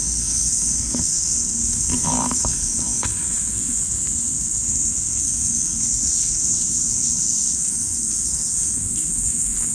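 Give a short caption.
Steady high-pitched drone of a summer insect chorus.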